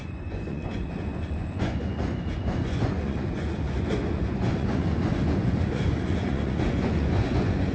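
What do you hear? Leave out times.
R160 subway train accelerating away from an elevated station.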